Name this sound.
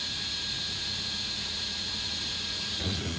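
cordless drill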